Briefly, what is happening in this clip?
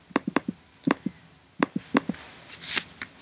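Computer mouse clicking.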